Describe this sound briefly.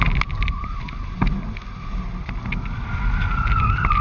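Heavy wind rushing and buffeting over a GoPro camera mounted on the strut of a flying kite, with a thin wavering whistle that drifts up and down in pitch as the airflow changes.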